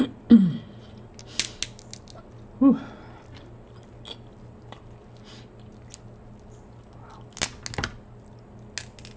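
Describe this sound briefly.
King crab leg shells being cracked and snapped apart by hand, with scattered sharp cracks and crunches and close-up chewing of the crab meat.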